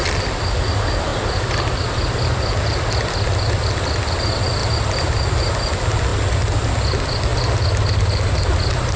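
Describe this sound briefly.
Outdoor riverside ambience: a steady low rumble and hiss.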